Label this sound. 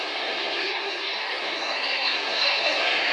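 jet engine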